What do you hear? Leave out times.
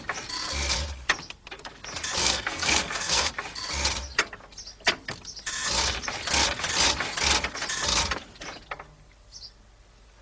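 The engine of a 1902 Wolseley being hand-cranked to start with its starting handle set on half compression.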